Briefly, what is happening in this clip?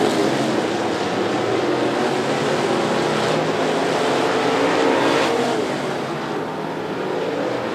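Several dirt-track stock cars racing laps, their engines running hard together in an overlapping, rising and falling drone.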